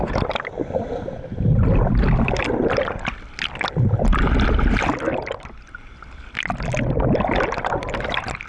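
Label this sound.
water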